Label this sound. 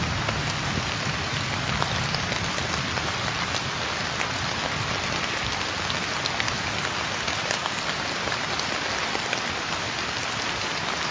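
room tone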